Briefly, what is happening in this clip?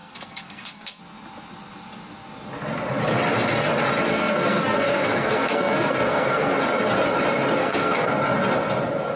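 Small metallic clicks of 9x21 pistol cartridges being handled at the bench.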